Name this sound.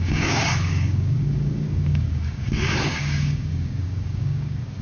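embroidery thread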